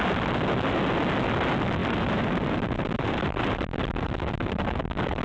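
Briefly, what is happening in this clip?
Wind buffeting the microphone of a camera riding along on a moving tandem bicycle: a loud, steady rumble and hiss with no break.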